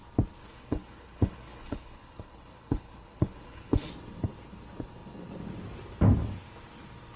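Steady ticking, about two ticks a second, growing fainter and stopping about four and a half seconds in, then a single heavy thud about five and a half seconds in.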